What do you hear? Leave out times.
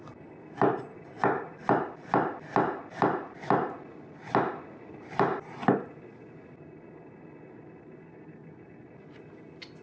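Deba kitchen knife chopping a red bell pepper into strips on an end-grain wooden cutting board.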